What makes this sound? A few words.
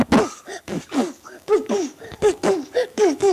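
child voice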